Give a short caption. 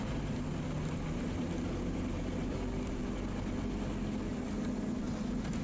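Scania N230UD double-decker bus's 9-litre five-cylinder diesel engine heard from inside the passenger saloon while the bus is under way. The engine note rises and falls as the bus pulls away, runs on and eases off.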